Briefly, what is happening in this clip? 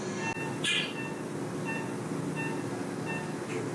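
Operating-room sound: a steady hum of equipment, with a patient monitor beeping at a regular rate. A few brief clicks of instruments fall in between.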